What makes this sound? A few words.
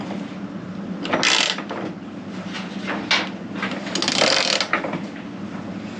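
ratchet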